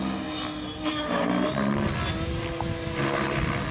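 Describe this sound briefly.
Electric Trex 700 DFC radio-controlled helicopter spooling up.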